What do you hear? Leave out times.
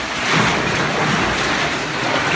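Dragon boat paddle strokes in a paddle-pool tank.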